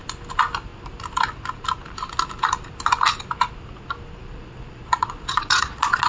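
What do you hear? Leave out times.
Small plastic toy vehicles clicking and clattering as they are handled and knocked against each other and a plastic basket. The rapid clicks come in irregular clusters with short pauses between.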